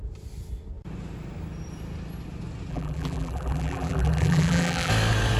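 Motor vehicle engine and road noise: a low rumble that grows louder about three and a half seconds in, with a steady engine hum and tyre hiss.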